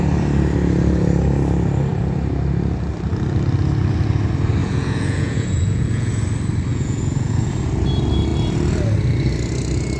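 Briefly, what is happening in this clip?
Steady engine hum and road noise from riding along a town street, with cars and motorbikes passing close by.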